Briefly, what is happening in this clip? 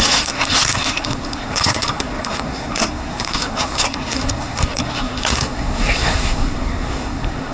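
A laptop keyboard being pulled apart by hand: its thin backing sheet and membrane film tearing and crinkling, with irregular snaps and clicks of plastic keycaps and scissor clips coming loose.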